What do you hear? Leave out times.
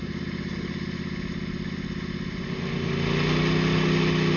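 Flat-bottom boat's motor running under way, its pitch shifting with the throttle.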